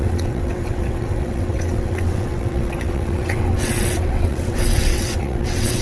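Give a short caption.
Wooden spatula stirring and scraping kimchi fried rice around a nonstick frying pan, in irregular scratchy strokes, over a steady low hum.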